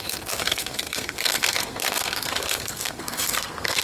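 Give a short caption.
Crinkling of a small plastic instant-coffee sachet as it is handled and torn open: a run of quick, irregular crackles.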